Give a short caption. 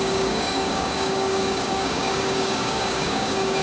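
Nakamura-Tome SC-450LL CNC lathe running, turning a long steel shaft held in a steady rest: a steady machine whir with a throbbing hum and a thin high whine.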